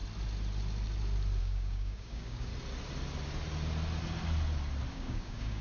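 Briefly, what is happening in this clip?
Low, steady engine and road rumble of a moving motor vehicle.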